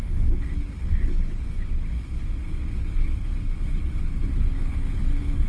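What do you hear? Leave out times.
Car driving slowly at low engine speed, heard from a camera mounted on the outside of the car, with a heavy, steady wind rumble on the microphone.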